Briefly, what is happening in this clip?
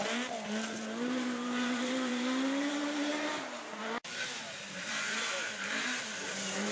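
Rally car engines revving hard on a gravel forest stage.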